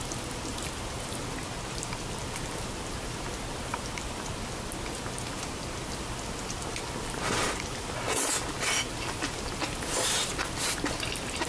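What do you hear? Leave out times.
Close-up eating sounds: faint chewing and clicks of wooden chopsticks against a ceramic bowl.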